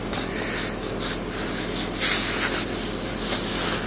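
Graphite pencil scratching faintly on paper in a few short sketching strokes, the clearest a little over two seconds in.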